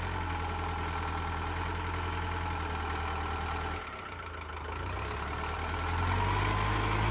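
Caterpillar 910 wheel loader's diesel engine running while it digs and dumps dirt. The engine sound dips about three and a half seconds in, then builds up again near the end.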